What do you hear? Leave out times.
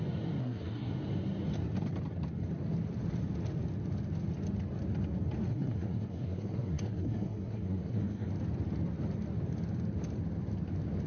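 Inside the cabin of a SpiceJet jet airliner rolling along the runway after touchdown: a steady low rumble of the jet engines and the wheels, with a faint steady hum.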